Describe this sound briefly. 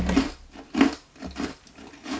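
Close-miked chewing and crunching of carbonated ice nuggets: a quick run of crisp crackles, broken by several louder bites.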